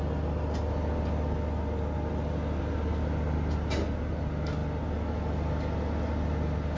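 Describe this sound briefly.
Fishing vessel's engine and deck machinery running with a loud, steady low drone and a pulsing hum, with a few brief sharp ticks.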